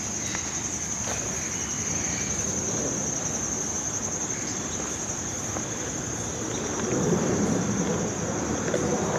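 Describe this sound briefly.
A steady, high-pitched insect chorus drones throughout.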